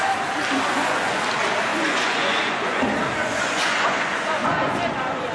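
Spectators talking and calling out over one another, the voices overlapping and echoing in an indoor ice rink.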